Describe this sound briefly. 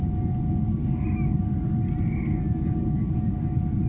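Cabin noise of a Boeing 777-300ER climbing out after takeoff: its GE90-115B engines give a steady, heavy rumble with a thin steady whine over it, heard from inside the cabin.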